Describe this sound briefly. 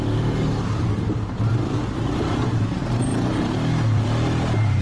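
ATV engines running, a steady low drone that shifts a little in pitch now and then as the machines move.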